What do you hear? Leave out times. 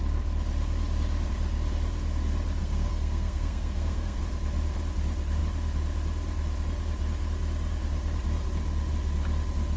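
Kawasaki ZX-14's inline-four engine idling steadily, a low even hum with no revving.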